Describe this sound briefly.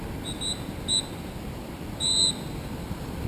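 Wind rumbling on the microphone over the wash of surf.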